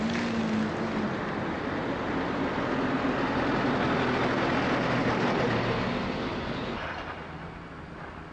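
Road vehicles driving past close by: a car first, then a small flatbed truck whose engine and tyre noise swells to a peak about four and a half seconds in and fades away.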